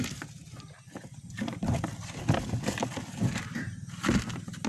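A hand rummaging through dry wood-shaving bedding in a wire mouse cage: rustling and crackling, with many short clicks and knocks.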